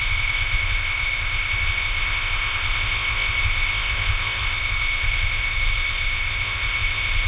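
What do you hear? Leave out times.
North American F-100 Super Sabre's J57 turbojet running steadily: a constant high whine over a low rumble, with no change in pitch.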